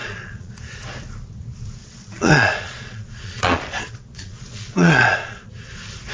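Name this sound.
man exhaling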